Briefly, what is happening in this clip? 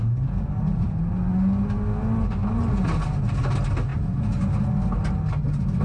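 Peugeot rally car engine heard from inside the cabin, its pitch climbing under acceleration and dropping at each gear change or lift, with scattered knocks and rattles throughout.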